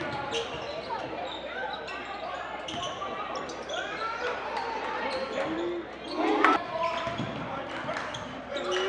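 Live basketball game sound in a large gym: a ball bouncing on the hardwood court, sneakers squeaking, and players and spectators calling out, with a louder burst about two-thirds of the way through.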